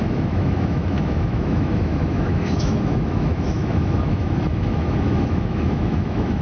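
Airliner cabin noise during the descent to land: a steady low rumble of jet engines and airflow, with a faint steady whine on top.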